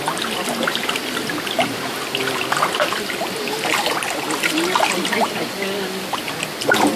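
A shoal of fish splashing and snapping at the water surface as they feed on bread: a continuous patter of many small splashes, with one louder sharp click near the end.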